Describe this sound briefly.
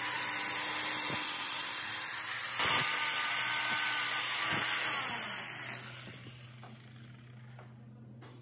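Electric angle grinder with an abrasive disc grinding the steel teeth of a differential pinion, with a steady motor whine under the grinding noise.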